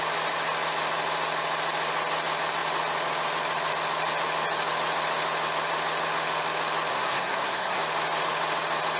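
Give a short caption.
Diesel engine running steadily at a constant speed, with a steady low hum and a hissing top end and no change in speed.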